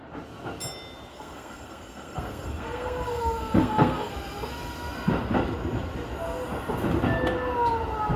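Electric commuter train pulling away and gathering speed, heard from inside the front car: the running noise grows from about two and a half seconds in, with a wavering squeal from the wheels on a curve and a few sharp knocks from the wheels over the track.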